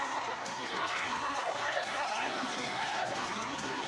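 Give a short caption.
A basketball bouncing on a hardwood gym floor amid game noise.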